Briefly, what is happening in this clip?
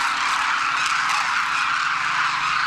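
Dense chorus of a large flock of demoiselle cranes calling all at once, their many overlapping calls merging into a steady, unbroken din.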